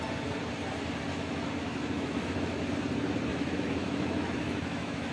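A steady low mechanical drone that holds constant throughout.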